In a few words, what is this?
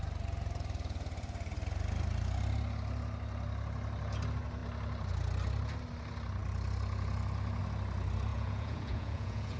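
tractor engine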